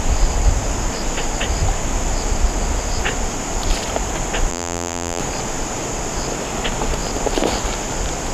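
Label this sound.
insects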